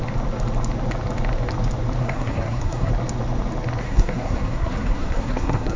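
A large pot of ghormeh sabzi, a thick Persian herb and meat stew, simmering slowly on low heat. Small irregular bubble pops sound over a steady low hiss.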